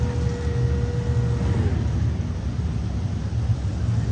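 Monster truck engine running with a heavy, steady low rumble, and a held high note that ends about two seconds in.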